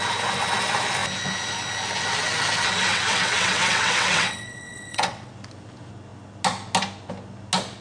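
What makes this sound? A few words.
generator cover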